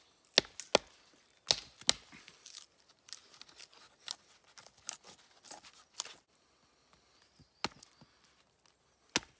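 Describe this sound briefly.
Wooden baton knocking on the spine of a 1075 carbon-steel bushcraft knife, driving the blade down through small pieces of wood to split them. The result is a string of sharp, irregular knocks, with wood cracking and splitting between them.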